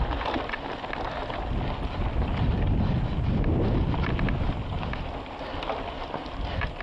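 Wind buffeting the microphone of a mountain bike ridden on a dirt race course, easing off in the middle, with scattered sharp clicks and rattles from the bike over the rough trail.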